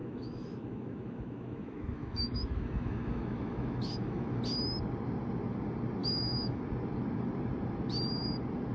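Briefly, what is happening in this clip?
Baby killdeer chicks peeping: a dozen or more short, high, thin calls, some bending up or down in pitch, at irregular intervals. A steady low hum runs underneath.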